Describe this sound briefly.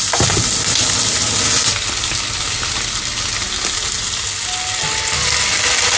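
Chicken, onion and green pepper sizzling in a hot frying pan.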